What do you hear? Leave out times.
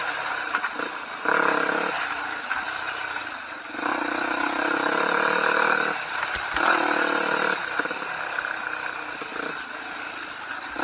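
Trail motorcycle engine revving up and down in repeated bursts of throttle, with short drops between them.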